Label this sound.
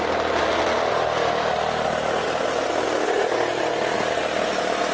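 jigsaw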